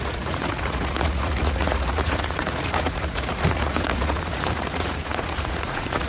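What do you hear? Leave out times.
Steady rain falling, with many sharp ticks of single drops landing close by at irregular moments.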